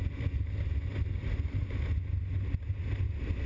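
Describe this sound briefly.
A 2020 Honda Africa Twin's 1084 cc parallel-twin engine running steadily at cruising speed, under a heavy, steady wind rumble on the microphone.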